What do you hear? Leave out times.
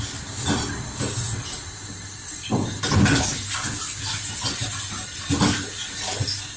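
Scattered knocks and clatter of kitchenware being handled, a few of them sharp and loud, over a faint steady hiss.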